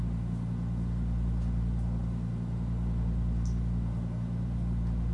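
A steady low hum, made of several constant low tones, with no change in level.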